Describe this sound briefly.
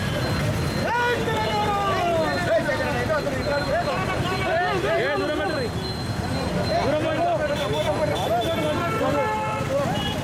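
A crowd of men's voices shouting over one another, loud and continuous, over a low rumble of street traffic.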